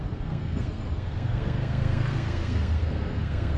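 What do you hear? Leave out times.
A motor vehicle passing on the street.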